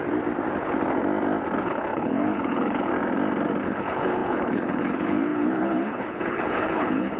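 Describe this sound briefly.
Dirt bike engine running under changing throttle, its pitch rising and falling again and again as the rider accelerates and backs off along the trail, heard from the rider's helmet.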